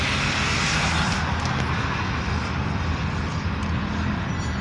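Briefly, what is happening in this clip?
A small hatchback's engine accelerating down a drag strip, heard from far off as a steady drone with outdoor noise.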